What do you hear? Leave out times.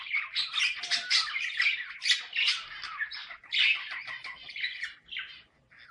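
A pair of budgerigars chattering and warbling almost without pause, with many sharp squawks and chirps mixed in: the courtship chatter of budgies in breeding condition. A few brief soft thumps fall among the calls.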